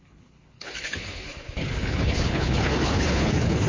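Hero motorcycle engine starting about a second in, then running loud and steady as the bike rides along, with broad wind noise.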